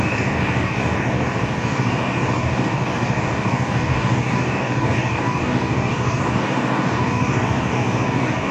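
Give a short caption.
An engine running steadily at idle, with a constant low hum under an even hiss.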